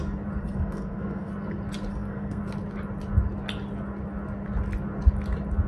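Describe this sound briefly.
Close-up eating sounds: chewing and fingers working rice and curry on metal plates.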